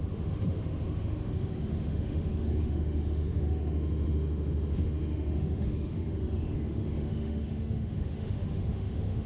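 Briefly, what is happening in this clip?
Steady low drone of a loaded 2011 Peterbilt semi truck's diesel engine and tyre and road noise, heard from inside the cab while cruising.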